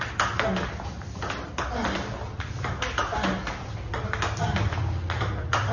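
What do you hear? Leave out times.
Table tennis balls clicking off the table and off rubber paddles in a quick, irregular series, as a player loops backspin balls fed one after another during multi-ball practice. A steady low hum runs underneath.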